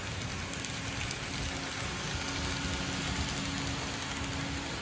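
Kato model Amtrak train running along the track past the camera: a steady hiss of wheels rolling on rail with a faint motor hum, and a few light clicks about a second in.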